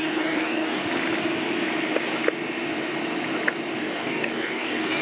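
Steady rushing of kitchen ventilation with a constant hum, and a few faint light clicks of knives and utensils on a plastic cutting board.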